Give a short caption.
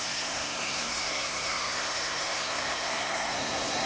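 Air France Boeing 747-300's jet engines whining at low power as the airliner taxis and turns on the runway. It is a steady roar with several whining tones that slowly fall in pitch.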